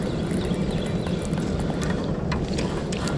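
Spinning reel being cranked as a lure is retrieved: a low steady whir with scattered light clicks in the second half.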